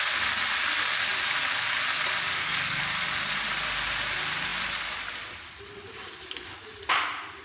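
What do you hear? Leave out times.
Grubs deep-frying in hot oil in a metal pan.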